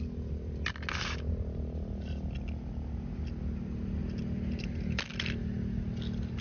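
Small toy cars handled on a stone surface: a few short clicks and taps as they are picked up and set down, over a steady low hum.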